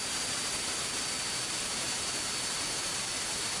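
Steady hiss from a light aircraft's cockpit intercom and radio audio feed, with a faint, steady high whine running through it.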